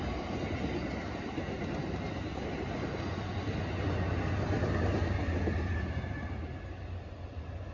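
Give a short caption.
An MBTA commuter rail train rolls past.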